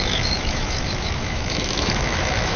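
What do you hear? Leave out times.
Steady outdoor background noise, a low hum and hiss, with a few faint high chirps now and then.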